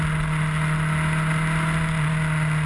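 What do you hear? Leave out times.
Kawasaki ER-6f's 649 cc parallel-twin engine running at a steady cruise.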